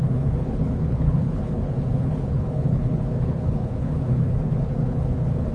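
Steady low hum of room background noise, even throughout, with no distinct events.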